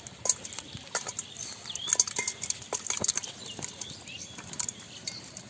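Irregular clicks and knocks as small eel-like fish are shaken out of a woven bamboo fish trap and drop and wriggle into an aluminium pot.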